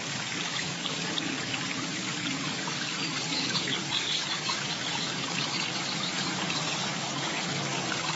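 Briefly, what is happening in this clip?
Steady trickling of water running over the stones of a small garden rock fountain.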